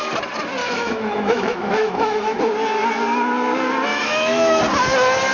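Race car engine at full throttle. The pitch climbs and drops back at each gear change, most plainly a little over four seconds in.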